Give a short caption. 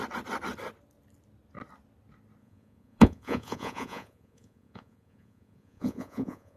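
Meat cleaver chopping raw chicken wings on a wooden cutting board.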